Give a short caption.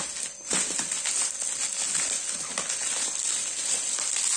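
Plastic mailer bag and bubble wrap crinkling and rustling as they are pulled open by hand, with irregular crackles and clicks.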